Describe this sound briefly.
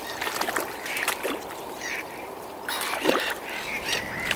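Waterfowl calling: short separate calls scattered throughout.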